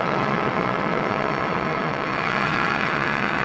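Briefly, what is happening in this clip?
Sound-equipped HO scale model diesel locomotive running steadily through its onboard speaker as it pulls two empty boxcars.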